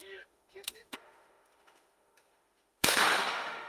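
20-gauge shotgun fired at clay targets. There are a couple of faint clicks about a second in, then one sharp report about three seconds in that rings out and dies away over about a second, and a second shot right at the end.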